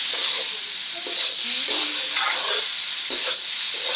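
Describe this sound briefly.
Potatoes and green peas sizzling in a steel kadhai while a long metal spatula stirs them, with frequent sharp clicks and scrapes of the spatula against the pan.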